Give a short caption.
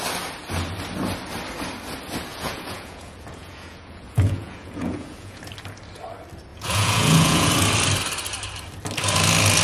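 Bubba Li-Ion cordless electric fillet knife running with its reciprocating blades buzzing as it cuts a kokanee salmon along the backbone.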